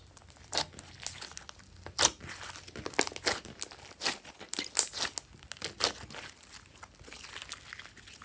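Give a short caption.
Glossy slime being squeezed and kneaded by hand: irregular sharp clicks and crackles as pockets of trapped air pop.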